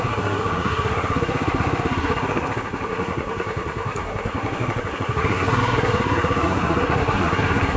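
Royal Enfield Classic 350's single-cylinder engine running at steady riding speed, a continuous run of even firing beats. It swells louder for a couple of seconds past the middle.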